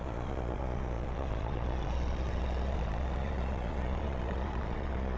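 Tracked rice-straw baler running steadily in the field: a low, even engine drone under the dense noise of the straw pickup and baling mechanism working.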